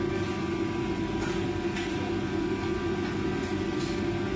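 Steady roar of a commercial kitchen's extractor hood fan, with a low hum, and a few faint clinks of plates and utensils over it.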